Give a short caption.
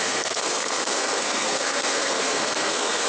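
Small clicks and rustles of a plastic tackle case and a hook packet being handled, over a steady outdoor hiss.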